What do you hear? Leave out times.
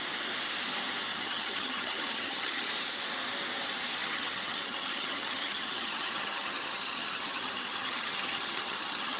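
Ice-geyser special-effect jets venting plumes of cold white vapour: a steady, unbroken hiss.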